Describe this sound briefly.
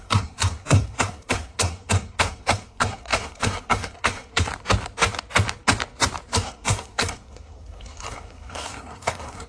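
Cheetos Puffs in a plastic zip-lock bag being pounded on a kitchen benchtop to crush them into crumbs.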